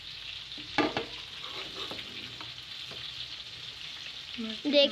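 A spoon stirring and fluffing cooked pulao rice in a metal pot, with a sharp knock of spoon on pot about a second in and lighter scrapes and taps after, over a steady hiss. A brief voice is heard near the end.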